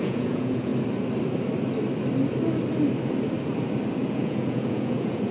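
Steady low hum and rush of air in a supermarket produce aisle, from the open refrigerated display cases and store ventilation.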